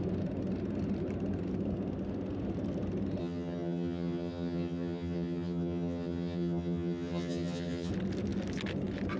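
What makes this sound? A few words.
boat engine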